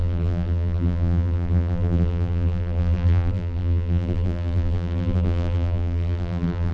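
Wind rushing over a helmet-mounted GoPro Max camera's microphone during parachute canopy flight: a steady, low rumble of wind noise.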